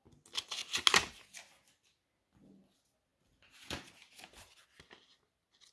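Euro banknote rustling and crinkling as it is handled, in two bursts of crackling: the louder first one about a second in, the second around four seconds in.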